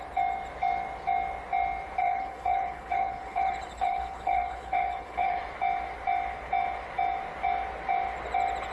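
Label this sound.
train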